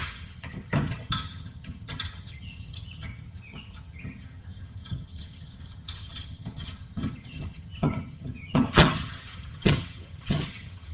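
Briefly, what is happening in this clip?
Scattered clinks and knocks of metal radiator frame side pieces being handled and fitted to a truck radiator.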